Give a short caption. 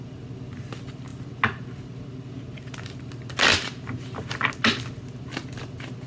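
Tarot cards being handled and shuffled by hand.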